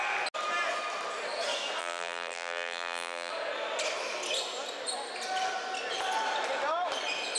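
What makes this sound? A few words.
basketball game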